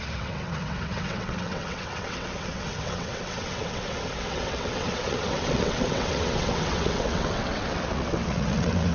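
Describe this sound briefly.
Off-road SUVs, among them a Jeep Wrangler and a Lexus GX, driving one after another through a shallow creek crossing: engines running while water splashes and rushes around the tyres, with some wind on the microphone.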